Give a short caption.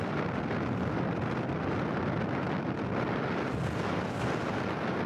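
Loud, steady wind rushing over the microphone through an open car window at road speed, with the car's road noise underneath.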